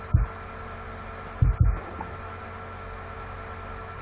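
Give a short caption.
Steady low electrical hum, broken by dull low thumps.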